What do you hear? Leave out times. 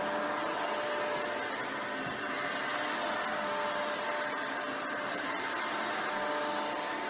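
Hoover Elite 350 upright vacuum, with a 5-amp motor, 7-blade fan and dual-row brush roll, running steadily while it is pushed over carpet. It is a continuous motor-and-airflow hum with a steady high tone, and its level wavers slightly.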